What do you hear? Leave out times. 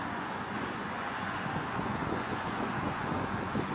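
Steady road traffic noise.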